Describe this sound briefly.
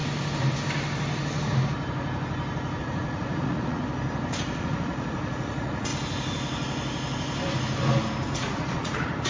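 Automatic paint-pail filling and palletizing line running.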